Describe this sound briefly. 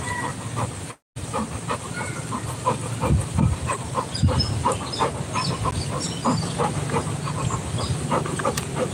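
A dog panting close by, with birds chirping in the background and a few low thumps.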